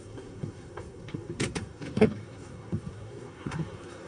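Footsteps and a few sharp knocks on the aisle floor of a parked coach, over a steady low hum. The loudest knock comes about two seconds in.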